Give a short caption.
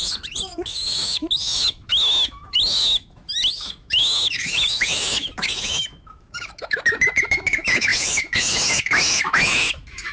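Japanese macaques in a huddle calling.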